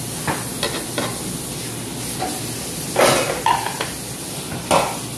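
Metal spoon scraping and knocking against a plate and a pan while garnish is spooned onto rice. It makes a few light clinks and scrapes, the loudest about three seconds in, and a sharp click near the end.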